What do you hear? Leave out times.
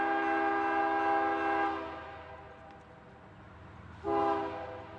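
Air horn of an approaching CSX freight train led by GE ES40DC diesel locomotives, sounding for a grade crossing.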